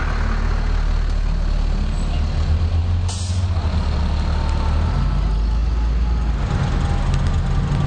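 Heavy fire engines' diesel engines rumbling as they pass in procession. A short, sharp air-brake hiss sounds about three and a half seconds in.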